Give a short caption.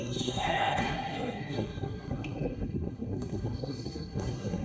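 Badminton doubles rally on a wooden indoor court.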